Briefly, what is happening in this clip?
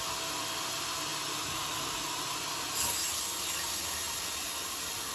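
Band sawmill blade cutting lengthwise through a teak log, a steady sawing noise over the machine's running.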